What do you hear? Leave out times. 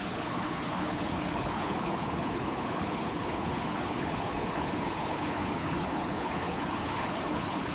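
Snack pellet production-line machinery running with a steady, even mechanical noise.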